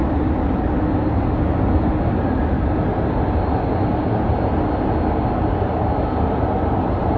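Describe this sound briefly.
Steady rumble of the jet engines of a twin-engine widebody airliner, a Boeing 777, as it lands and rolls out on the runway.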